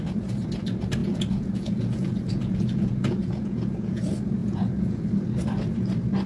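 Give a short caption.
Close-up eating sounds of people chewing rice and pork trotters with their mouths, with many short wet clicks and smacks, over a steady low hum.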